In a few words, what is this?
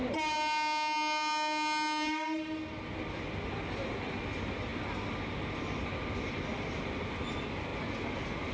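train horn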